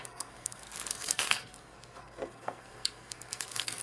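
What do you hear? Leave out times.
Thin nail-art transfer foil sheets and their plastic packaging being handled, crinkling and rustling irregularly.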